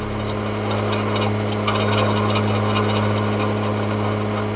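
Flatbed trailer landing gear being cranked up by hand, the crank and gear legs giving off a rapid run of clicks, over the steady low hum of an idling semi-truck engine.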